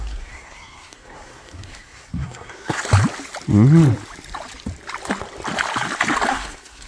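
Hooked fish thrashing and splashing at the water's surface beside the boat as it is pulled in, with splashes about three seconds in and again near the end. A person gives a short exclamation in the middle.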